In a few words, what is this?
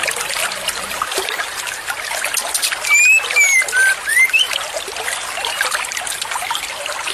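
shama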